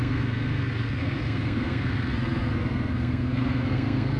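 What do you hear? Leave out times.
ATV engine running steadily, its pitch rising and falling a little with the throttle.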